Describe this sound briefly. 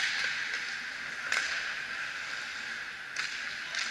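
Ice hockey play: skate blades scraping the ice, with sharp clacks of sticks and puck.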